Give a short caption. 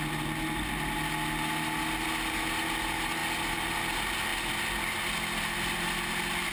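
Spec Racer Ford's four-cylinder engine at racing speed, heard from the open cockpit: its pitch climbs under acceleration and drops several times for shifts and lifts into corners, over a steady rush of air.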